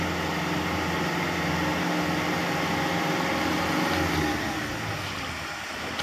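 Truck engine running steadily at low revs, a low hum that weakens about four and a half seconds in. A single sharp click comes near the end.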